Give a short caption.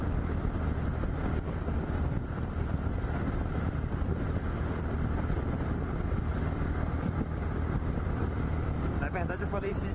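Yamaha XT 660Z Ténéré's single-cylinder engine running at a steady highway cruise, with wind rushing over the microphone.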